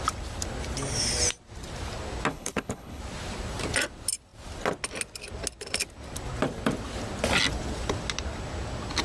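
Scattered metallic clicks and clinks of hand tools and steel sampler parts being handled and tightened on a bench, including a ratchet wrench turning the spindle. The clicks come irregularly, with a few short rattling runs.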